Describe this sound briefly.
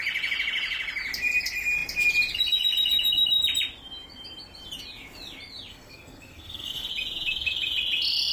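Canaries singing: long rolling trills and fast runs of repeated chirps.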